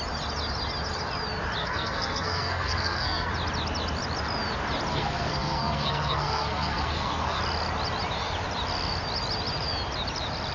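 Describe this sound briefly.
Several birds chirping and singing continuously in short repeated calls over a steady outdoor background hiss, with a faint low hum that comes and goes.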